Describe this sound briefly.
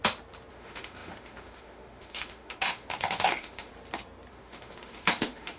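Long taped cardboard box being handled and worked at: sharp crackles and taps in irregular clusters.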